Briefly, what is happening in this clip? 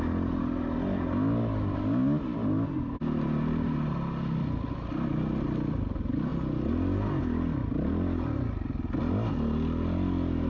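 Yamaha WR450F's 450 cc single-cylinder four-stroke engine being ridden over rough trail.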